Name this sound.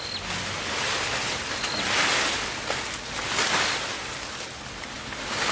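leaves rustling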